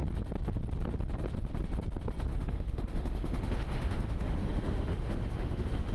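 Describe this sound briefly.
Bell UH-1 Huey helicopter in flight, heard from inside the cabin with the doors open: the two-bladed main rotor beats rapidly and steadily over the rumble of the turbine engine, with a thin high whine coming and going.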